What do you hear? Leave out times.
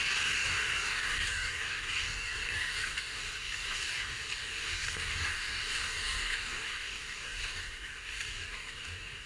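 Rushing whitewater around a kayak running a river rapid: a steady hiss of broken water that swells louder a few times, with low bumps and rumble underneath.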